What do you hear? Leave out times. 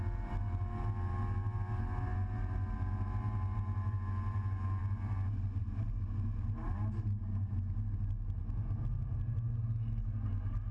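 Race car engine under hard acceleration, heard from inside the open cockpit.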